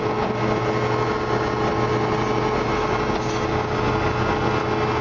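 Commercial flour tortilla oven machine running: a steady hum and whir from its electric drive and conveyor machinery, with a few held tones over the noise.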